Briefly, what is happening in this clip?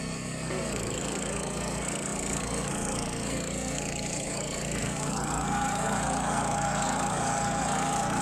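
A small engine or motor running steadily, its tone shifting a couple of times.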